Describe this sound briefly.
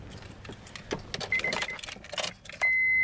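Key clicks and rattles.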